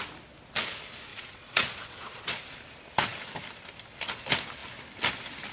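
Blade slashing through grass and ferns, about seven sharp cutting strokes roughly a second apart, with leaves rustling between them.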